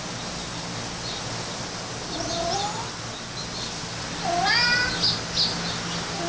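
Domestic cat meowing three times, short calls that rise in pitch, about two seconds apart, the middle one the loudest.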